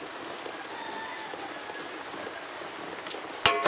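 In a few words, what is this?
knife chopping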